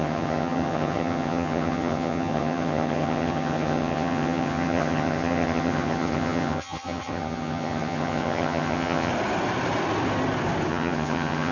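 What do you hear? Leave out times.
Heavy Scania trucks hauling loaded lowboy trailers up a hill.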